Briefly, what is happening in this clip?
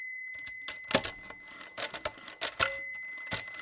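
1950s Walther WSR 16 pinwheel mechanical calculator being worked: setting levers, register and crank clicking and clacking.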